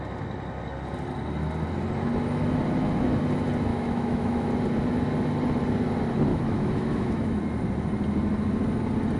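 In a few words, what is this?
bus engine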